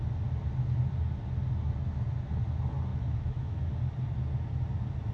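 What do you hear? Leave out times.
Steady low rumble of background noise with no distinct events in it.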